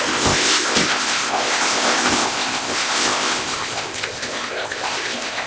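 Water splashing and churning in a small cold-water plunge font as a bather dunks fully under and climbs back out, a dense steady wash of sound that starts sharply.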